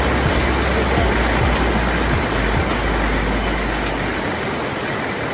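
The trolley of a hanging basket-chair ride rolling along its overhead track, with a low rumble that drops away about four seconds in, over the steady rush of a rocky stream.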